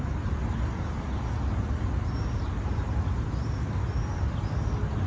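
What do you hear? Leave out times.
Seaside outdoor ambience: a steady low rush of sea and air.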